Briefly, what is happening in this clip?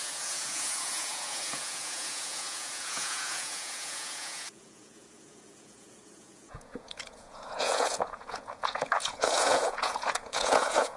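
Meat sizzling in a hot pan, a steady hiss that stops abruptly. After a short lull come close-miked eating sounds: biting and chewing grilled marinated meat in quick wet clicks and crunches.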